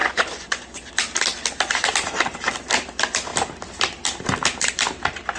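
Snack pouch crinkling and crackling in the hands as it is pulled at to open it: a quick, irregular run of crackles.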